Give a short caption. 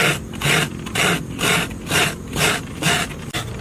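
Taro root being grated by hand on a metal grater over a steel pot.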